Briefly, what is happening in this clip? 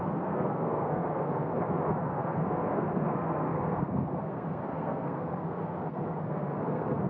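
Steady rushing noise with a faint low hum underneath, unbroken and even in level.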